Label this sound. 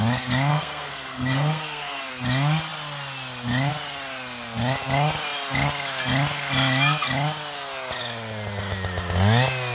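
brushcutter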